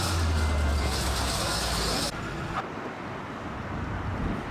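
Berlin S-Bahn BR485 electric train passing close by: wheels rolling on the rails with a steady hiss and a low hum. About two seconds in, the sound cuts off abruptly to a much quieter, even background noise.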